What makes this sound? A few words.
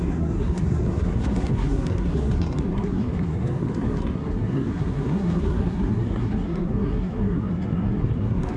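boat engine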